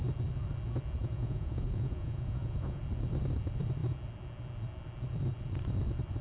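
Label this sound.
rumble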